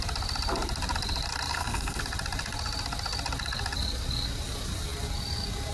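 A rapid, even mechanical clatter, like a small machine running, that stops about four seconds in. Short high insect chirps repeat about twice a second.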